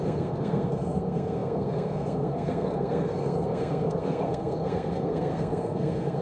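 Steady rushing noise from riding a bicycle: wind buffeting the microphone along with tyre and road noise, even and unbroken.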